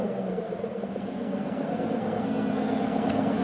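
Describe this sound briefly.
Aston Martin DBS V12 engine just after start-up: its revs fall from a flare to a steady high idle.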